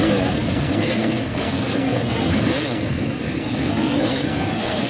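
Several enduro motorcycle engines revving together, their pitch rising and falling as the riders throttle over an obstacle.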